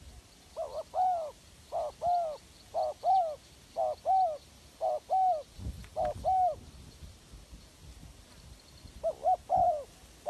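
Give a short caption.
Spotted dove cooing.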